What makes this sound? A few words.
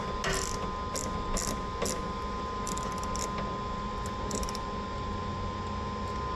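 terminal hardware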